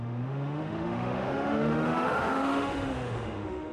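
Car engine accelerating, its pitch rising as it gets louder. It peaks about halfway through and then fades.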